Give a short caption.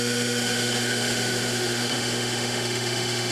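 Treadmill DC motor running steadily on rectified AC from a variac, giving a steady electrical hum.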